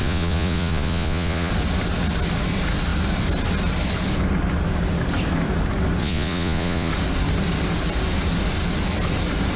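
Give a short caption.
Paint booth airflow running with a steady low rumble, under the air hiss of a spray gun applying paint.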